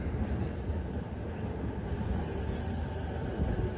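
Tokyo Waterfront Area Rapid Transit 70-000 series electric train standing with its doors open: a steady low rumble.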